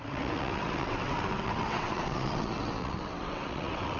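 Steady road traffic noise from passing motor vehicles.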